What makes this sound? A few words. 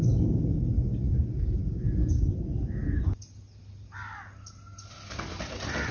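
birds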